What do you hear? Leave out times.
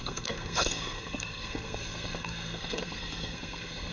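Casting and retrieving with a baitcasting rod and reel.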